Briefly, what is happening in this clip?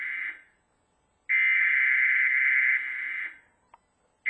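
Emergency Alert System Required Monthly Test playing from a television.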